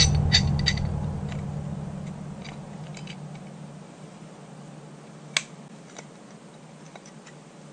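Metal clicks of a pipe wrench being set on and worked against a brass pipe fitting: a quick run of about five clicks in the first second, then scattered lighter ticks and one sharp click a little past halfway. A low hum starts with the clicks and fades away over the first four seconds.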